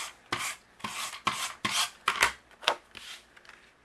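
Tape runner drawn across a cardstock panel in a run of about eight short strokes, laying down adhesive tape.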